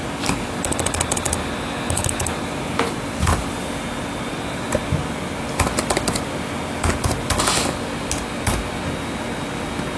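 Typing on a computer keyboard: a quick run of keystrokes about a second in, another short run just after two seconds, then scattered single key presses.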